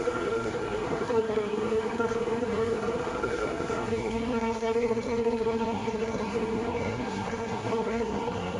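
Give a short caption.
Paddle steamer's on-board machinery giving a loud, steady drone, heard on deck by the engine room.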